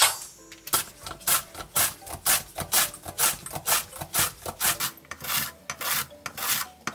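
Zucchini being rubbed back and forth across a stainless steel julienne slicer, a rasping scrape on each stroke at about two to three strokes a second as the blades cut it into thin strips.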